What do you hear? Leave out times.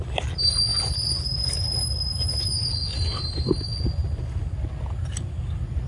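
Long-tailed macaques chewing cucumber, with small scattered crunching clicks.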